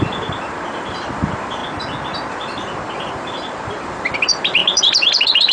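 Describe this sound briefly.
A goldfinch × canary hybrid (a 'mule') singing.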